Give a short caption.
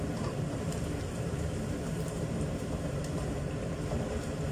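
Wok of jengkol stew cooking on the stove, heard as a steady low rumble. A few faint clicks come from a spatula stirring the pan.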